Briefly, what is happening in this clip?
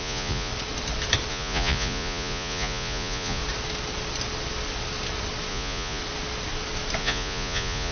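Computer keyboard keystrokes, scattered and irregular, over a faint steady hum and hiss.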